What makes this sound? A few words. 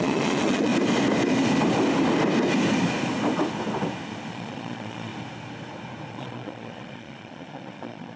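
passenger train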